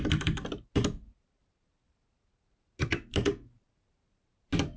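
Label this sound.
computer keyboard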